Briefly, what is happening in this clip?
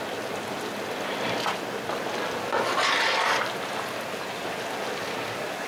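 A steel pot of grain mix (peas, corn, wheat, hemp seed) boiling on a gas stove, with a steady bubbling hiss.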